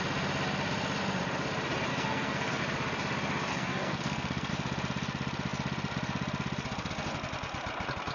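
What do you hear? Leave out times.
Small gasoline engine running steadily at speed.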